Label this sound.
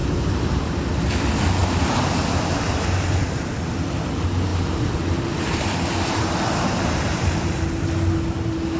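waves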